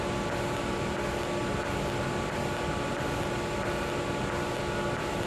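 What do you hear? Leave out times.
TIG welding arc on a stainless steel seam.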